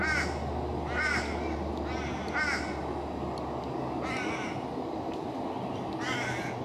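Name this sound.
bird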